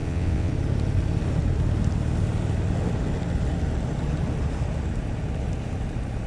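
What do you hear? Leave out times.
Harley-Davidson Sportster 883's air-cooled V-twin running steadily while being ridden, under a constant rush of wind and wet-road noise.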